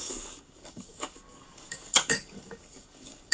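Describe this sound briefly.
Metal spoon and fork clinking and scraping against small glass bowls while mulberries are scooped and mixed.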